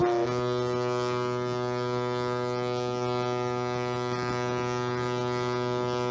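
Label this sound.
ship horn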